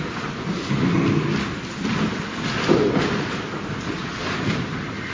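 Echoing church room sound of people moving about, with shuffling and one knock about two and a half seconds in.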